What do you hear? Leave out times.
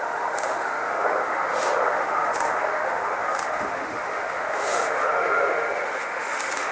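Emirates Airbus A380 on short final to landing.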